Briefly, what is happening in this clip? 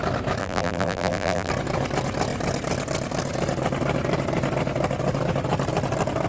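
Piston aero engine of a World War II warbird running at a steady idle on the ramp, a loud, even stream of rapid firing pulses.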